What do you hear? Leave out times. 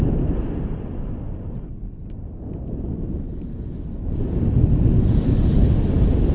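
Wind rushing and buffeting across the microphone of a pole-mounted action camera during a tandem paraglider flight.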